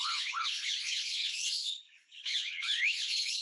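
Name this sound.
parrot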